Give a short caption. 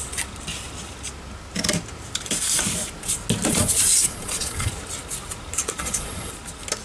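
Cardstock and glitter paper strips handled and slid across a craft mat.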